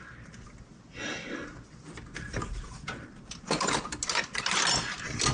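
Sharp metallic clicks and clinks of a hand tool and fittings against a Quadrajet carburetor as its vacuum lines are worked off, in a quick irregular run starting just under four seconds in.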